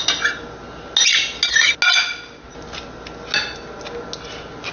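Metal spoon scraping and tapping against a ceramic baking dish while spreading a thick filling over bread. It comes in a few short runs, the busiest from about a half to one and a half seconds in and ending with a sharp knock, then one more brief scrape near three and a half seconds in.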